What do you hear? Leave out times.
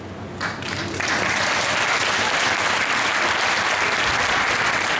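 Audience applause: after a brief lull.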